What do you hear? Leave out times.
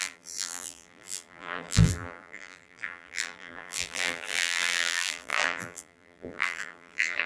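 Kraft-paper envelopes being handled: repeated rustling and crinkling of stiff paper.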